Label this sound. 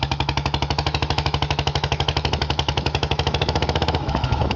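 motorcycle engine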